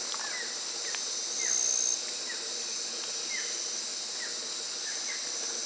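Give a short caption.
Amazonian rainforest insect chorus: a steady high buzz.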